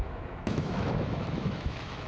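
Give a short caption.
Aerial firework shells bursting overhead.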